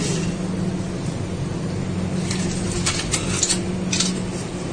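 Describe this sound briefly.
A few faint clicks and taps of frozen kulfi, paper cups and plastic plate being handled on a stone kitchen counter, over a steady low hum.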